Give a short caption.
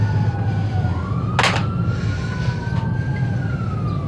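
Distant police sirens wailing, several overlapping, their pitches slowly rising and falling.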